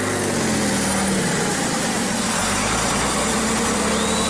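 Engine of a homemade off-road tractor (kardan) under load in mud, revving up, easing off about one and a half seconds in, and revving up again near the end.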